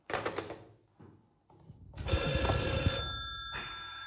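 Desk telephone's bell ringing: one ring of about a second starting a little after two seconds in, made of several steady high tones that die away slowly.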